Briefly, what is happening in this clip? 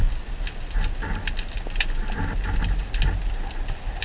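Underwater ambience picked up by a camera below the surface: a steady crackle of scattered sharp clicks over a low rumble.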